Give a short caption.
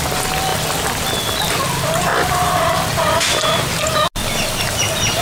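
A chicken clucking in short, low calls, on and off.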